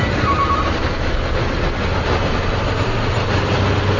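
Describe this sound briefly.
Truck sound laid over toy footage: a diesel truck engine running steadily, with short pairs of beeps a few times.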